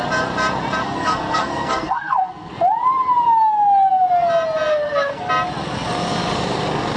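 A siren sounding: short repeated tones, then a quick rise and fall about one and a half seconds in, then a wail that climbs and slowly falls away for about two seconds. Small go-kart engines run underneath.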